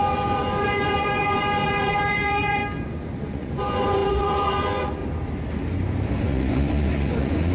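Vehicle horn held in a long, steady multi-tone blast of about three seconds, then sounded again for about a second and a half. After that comes a low rumble of street traffic.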